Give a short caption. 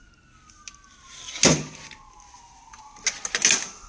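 Loud metallic clanks from handling a Craftsman tool chest full of tools.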